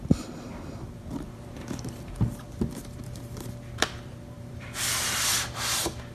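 Paperboard packaging handled: a few light taps and knocks, then about five seconds in a white paper sleeve slides off a black cardboard box with a brief scraping hiss lasting under a second, and a short second scrape just after.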